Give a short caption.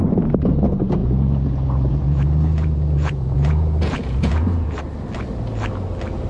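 A vehicle engine runs and revs close by, its pitch shifting up and down.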